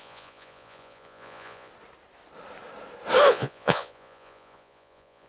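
A person sneezing loudly about three seconds in, amid soft rustling of walking through tall grass.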